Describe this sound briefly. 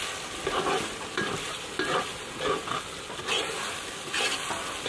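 Potato greens sizzling in a large pot while a metal spoon stirs them, with irregular scrapes and knocks of the spoon against the pot.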